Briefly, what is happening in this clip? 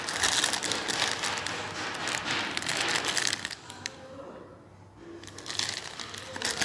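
Plastic mailer bag and packaging crinkling and rustling in irregular bursts as they are handled.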